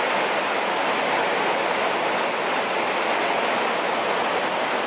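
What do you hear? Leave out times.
Heavy rain falling, a steady, unbroken hiss of water.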